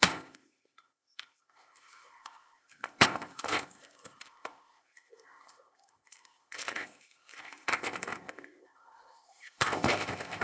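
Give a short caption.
An old turned wooden axe handle being smashed apart on concrete.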